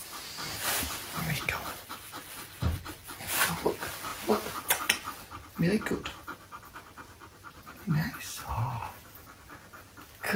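Dog panting in irregular bursts of quick breaths.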